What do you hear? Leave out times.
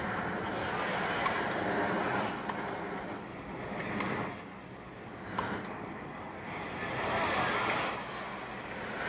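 A tennis rally on a grass court.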